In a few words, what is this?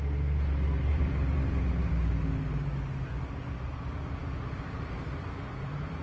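reversing alarm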